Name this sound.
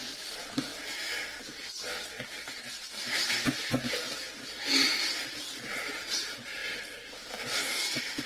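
video playback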